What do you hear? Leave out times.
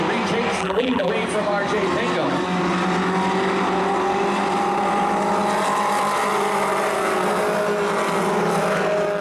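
A field of four-cylinder pro-stock stock cars racing around a short oval track. Several engines sound at once, their pitch rising and falling over and over as cars accelerate, lift for the turns and pass by.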